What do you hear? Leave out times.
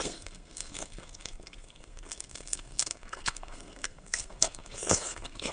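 Close-miked eating of soy-and-chili-marinated raw shrimp: shells crunching and crackling between the teeth and wet chewing, with a few louder bites spread through.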